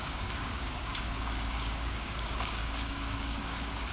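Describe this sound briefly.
Steady outdoor background noise: a deep low rumble under an even hiss, with a faint on-and-off hum and a few short sharp clicks scattered through.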